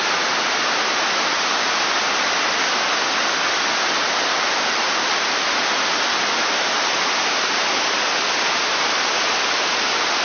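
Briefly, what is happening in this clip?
Steady rush of a fast-flowing mountain stream, an even roar of water.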